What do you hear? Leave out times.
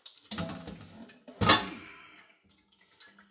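A straining bag full of wet fruit pulp being twisted and tied into a knot inside a glass jug.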